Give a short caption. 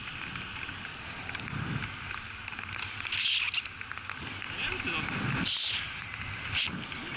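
Bicycle riding on wet asphalt: tyres hissing and crackling through surface water, with wind buffeting the camera microphone.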